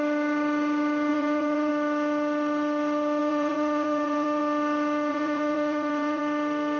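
Hydraulic press pump running with a steady, even-pitched hum as the ram lowers, still unloaded.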